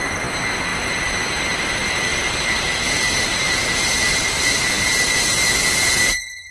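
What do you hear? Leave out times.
Sound-design effect for a horror film.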